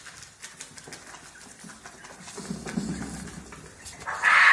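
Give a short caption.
Japanese quails scratching and pecking in straw bedding and a dust-bath tray.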